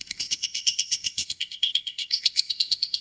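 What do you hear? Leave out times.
Lovebird "ngekek".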